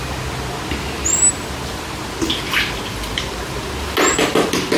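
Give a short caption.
A metal spaghetti server scraping and clinking against a stainless steel pan and plate as pasta is lifted out and served. The clinks come in scattered clusters.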